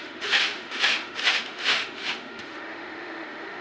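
Crisp fried namkeen mixture of peanuts, poha and sev being shaken in a paper-lined bowl: rhythmic rustling, rattling swishes of paper and snacks, about two a second, that stop about two seconds in.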